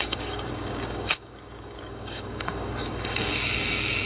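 Indoor room tone, a steady low hum and hiss, broken by a few sharp clicks of the camera being handled. The loudest click comes just over a second in, after which the background briefly drops away before returning.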